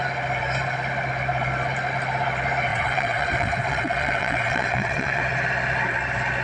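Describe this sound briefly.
Komatsu D20P crawler bulldozer's diesel engine running steadily under load as its blade pushes a heap of deep wet mud.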